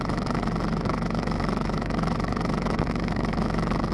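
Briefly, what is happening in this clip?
Motorcycle cruising at a steady speed, engine running evenly under wind and road noise picked up by a camera mounted on the bike.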